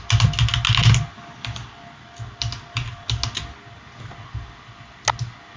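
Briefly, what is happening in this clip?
Computer keyboard typing.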